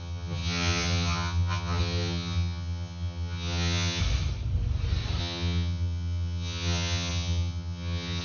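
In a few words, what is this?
breathing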